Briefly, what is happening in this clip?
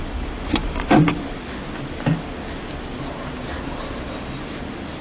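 Scattered light clicks and taps.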